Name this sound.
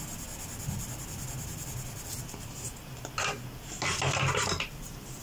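coloured pencil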